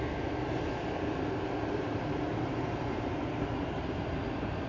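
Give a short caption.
Steady low rumble with a constant hum, as of a motor or machine running.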